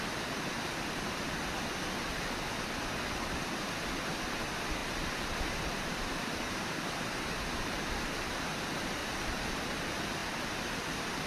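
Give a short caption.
Steady rush of river water pouring over Brooks Falls, an even, unbroken noise.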